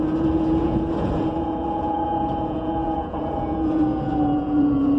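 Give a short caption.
Electric whine of a 2019 BYD K9M battery-electric bus's two TYC-150A in-wheel traction motors, heard inside the cabin over a low road rumble.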